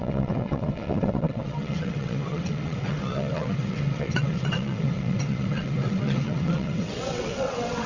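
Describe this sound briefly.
Voices of people chatting on a station platform.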